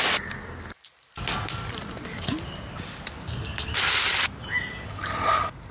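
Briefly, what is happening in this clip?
Food-preparation sounds: sharp knocks and clicks of a cleaver cutting meat on a wooden board and of handling ingredients.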